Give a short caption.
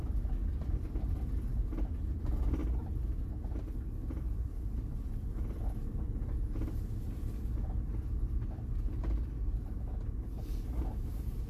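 Steady low engine and road rumble of a camper van rolling slowly, with faint small ticks now and then.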